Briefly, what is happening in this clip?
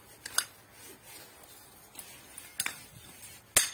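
Small metal hand trowel digging into stony, gravelly soil.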